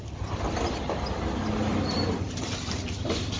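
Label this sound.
automatic door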